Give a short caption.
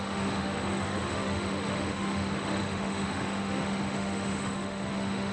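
Car factory hall ambience: a steady machinery hum under a constant rushing noise like ventilation, with a faint high whine.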